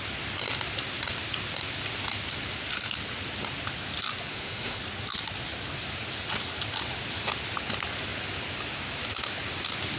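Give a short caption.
Cooked river crab shell cracking and crunching as it is broken apart by hand and chewed: irregular sharp cracks, sometimes in quick clusters, over a steady faint hiss.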